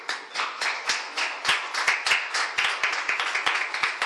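Audience applause: many hands clapping, with loud, sharp claps close to the microphone.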